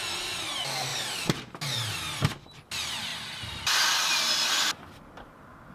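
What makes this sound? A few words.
cordless drill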